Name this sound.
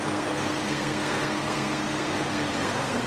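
rotary engine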